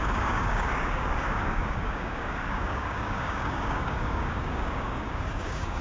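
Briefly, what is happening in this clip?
Road traffic on a city street: a steady wash of cars going by.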